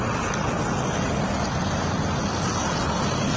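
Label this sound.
road traffic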